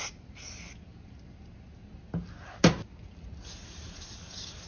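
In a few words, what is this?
spray can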